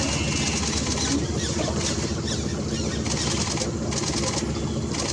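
Small boat's outboard motor idling steadily, with short bursts of rapid high chirring about once a second.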